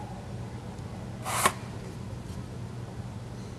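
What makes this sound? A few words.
drinking straw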